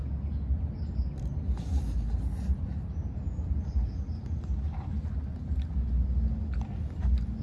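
Close-up eating sounds of fried instant cup noodles: chewing and slurping with a few short clicks and smacks, over a steady low rumble.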